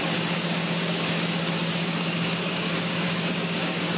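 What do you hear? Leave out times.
Seven-cylinder Jacobs R-755 radial aircraft engine running steadily on a test stand during a bench test, its propeller turning.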